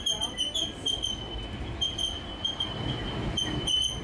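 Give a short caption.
Disneyland Railroad train rolling along the track, its wheels squealing.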